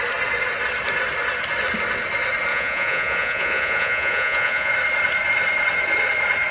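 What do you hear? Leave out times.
Model railroad freight cars rolling slowly along the track: a steady whirring rumble with a thin whine running through it and faint, irregular clicks.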